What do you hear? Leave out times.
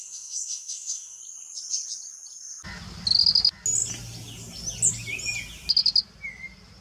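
Field ambience of insects and birds.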